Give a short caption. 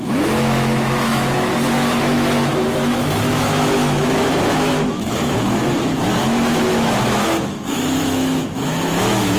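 Monster truck engine revving in short blips.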